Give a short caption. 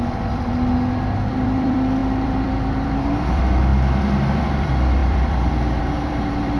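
Diesel railcar heard from inside the passenger cabin while running, over a steady low rumble.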